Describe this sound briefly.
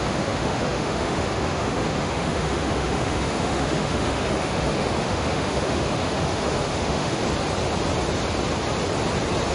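The Rhine Falls, a broad river waterfall in heavy flow, making a steady, even roar of plunging and churning water.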